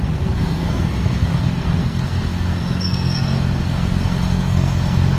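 Steady low hum of a motor vehicle engine running, with street traffic around it. A short high squeak sounds about three seconds in.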